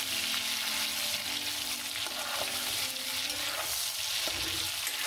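Pieces of chicken frying in hot ghee in a metal karahi, sizzling steadily, while a metal spoon scrapes and turns them against the pan.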